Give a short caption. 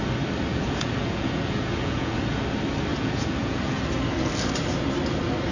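Steady rushing noise of laboratory ventilation, with a few faint light clicks.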